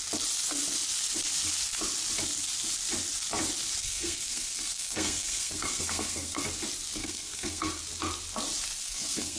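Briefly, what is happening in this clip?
A wooden slotted spatula stirring and scraping a spiced potato-and-onion mixture around a nonstick frying pan, with repeated irregular scrapes and taps against the pan. Hot oil sizzles steadily underneath.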